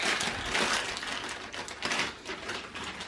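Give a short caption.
Clear plastic wrapping crinkling and rustling as a small part is unwrapped by hand.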